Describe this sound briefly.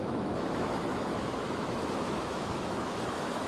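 Fast mountain river rushing steadily, its strong current making a loud, even roar of water.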